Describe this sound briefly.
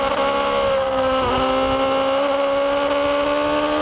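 Suzuki GSX-R sport bike's inline-four engine heard from on board at racing speed, with heavy wind rush.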